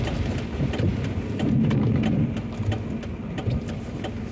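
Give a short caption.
Inside a car on wet roads.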